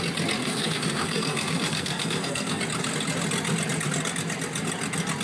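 Several offshore performance powerboats' engines idling together at the dock, a steady low drone with no revving.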